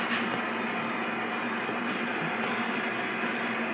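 Steady faint hiss with a weak low hum underneath, unchanging throughout, from the radio and amplifier setup while the amplifier is keyed into the wattmeter.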